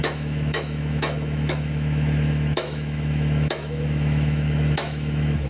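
Engine of a hydraulic pile-press rig running steadily, with sharp knocks like hammer strikes on metal every half second to a second. The engine hum stops near the end.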